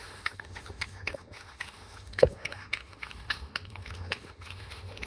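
French bulldog mother licking her newborn puppy: irregular wet clicks and smacks of tongue and mouth. One short squeak, falling in pitch, about two seconds in.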